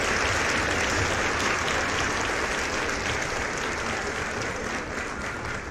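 Applause from a crowd, many hands clapping in a dense patter that fades out gradually over the last couple of seconds.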